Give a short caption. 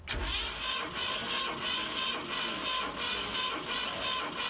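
Ford 460 big-block V8 cranked over on the starter for a compression test.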